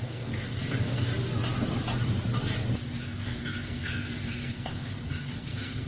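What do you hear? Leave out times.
Fried rice stir-frying on a teppanyaki griddle: a metal spatula scrapes and taps across the hot steel plate over the sizzle of the rice. A steady low hum runs underneath.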